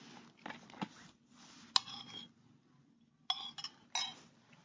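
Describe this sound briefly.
A beer can's pull tab snaps open among a run of sharp clicks and knocks.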